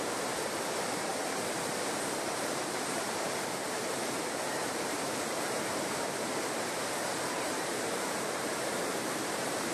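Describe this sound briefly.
Heavy tropical rain pouring down in a steady, loud, unbroken hiss.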